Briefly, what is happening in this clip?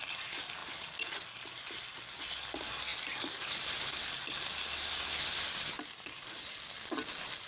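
Onions, green chillies and garlic paste sizzling in hot oil in a metal karahi, while a spatula stirs and scrapes the pan, with sharp clicks where it knocks against the metal now and then.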